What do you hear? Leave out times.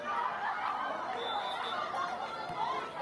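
A crowd of schoolchildren chattering, many young voices talking and calling out over one another.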